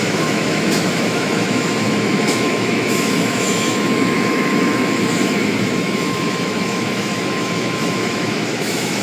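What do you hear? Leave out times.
Automatic tunnel car wash running: a steady rush of spraying water and cloth brushes over machinery. A thin, steady whine holds through most of it with short breaks, and a few brief swishes stand out.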